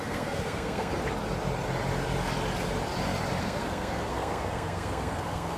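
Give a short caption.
Small diesel light locomotive running light along the track towards the listener, a steady low engine hum that grows a little louder as it nears.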